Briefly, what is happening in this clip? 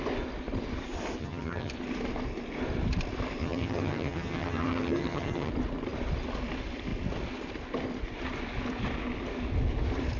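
Mountain bike rolling down a dirt and rock singletrack: tyres on loose dirt and gravel, with the bike rattling over the bumps.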